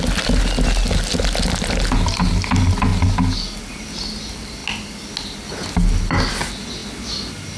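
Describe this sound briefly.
Wire whisk beating batter in a glass bowl.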